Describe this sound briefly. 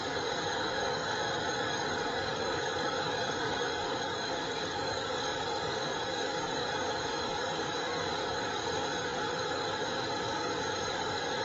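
Turbine-driven generator of a 2K12 Kub (SA-6) missile launcher running with a steady high whine, with the launcher's drives whirring as the missile rail slews round and elevates.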